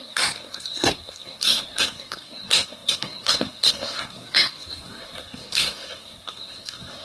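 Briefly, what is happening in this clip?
Soft eating sounds from chicken curry and rice eaten by hand.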